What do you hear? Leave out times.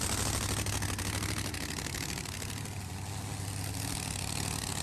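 Drag racing car engines idling with a steady deep rumble, no hard revving.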